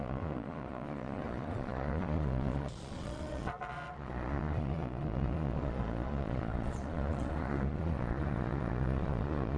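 Diesel engines of Scania tractor units running as they pull out one after another. Just under three seconds in comes a short hiss of air, followed at once by a brief truck horn toot.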